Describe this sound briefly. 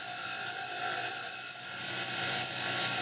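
A wood lathe running steadily with a motor hum. A dart blank spins on it, and a continuous hiss comes from the wood as it is worked by hand against the spin.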